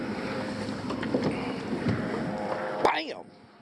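Steady wind and choppy water noise around a small fishing boat, with scattered clicks and knocks as a black crappie is reeled up and brought aboard. A short sliding sound about three seconds in, after which the noise drops away sharply.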